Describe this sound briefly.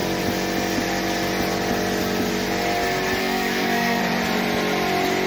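Copper phosphorus welding ring making machine running steadily, a constant mechanical drone made of several steady tones.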